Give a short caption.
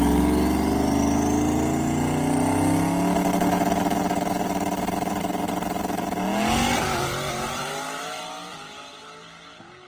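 Turbocharged V8 drag car with a three-speed TH400 automatic, revving hard.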